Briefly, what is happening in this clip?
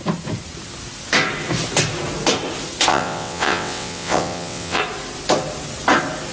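Footsteps coming down a metal staircase.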